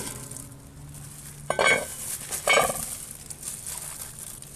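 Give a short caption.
Cookware handling while preparing food.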